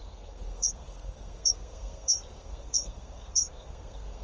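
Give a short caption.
Male yellow bishop giving its display calls.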